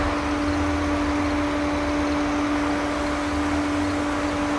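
Steady machine drone holding one unchanging pitch over a low rumble, from machinery at a biogas plant's maize silage clamp.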